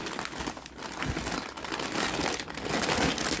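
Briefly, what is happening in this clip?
Crinkly packaging being handled.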